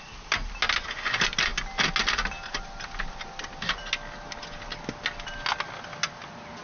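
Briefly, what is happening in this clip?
Clicks and metallic knocks of a 3.5-inch hard drive being fitted and handled in a sheet-metal NVR chassis, its mounting screws going into the chassis slots.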